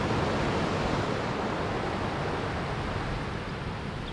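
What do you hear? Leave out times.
Ocean surf washing in over the shore, a steady wash of waves, with wind buffeting the microphone.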